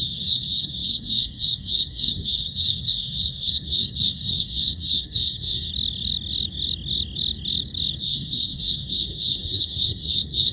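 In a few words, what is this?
cricket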